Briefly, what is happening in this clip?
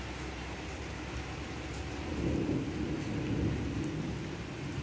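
Heavy rain falling steadily on a flooded paved yard, hedges and trees.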